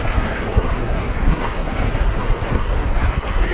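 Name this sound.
wind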